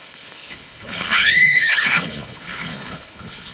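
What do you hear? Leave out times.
Fjord horses whinnying.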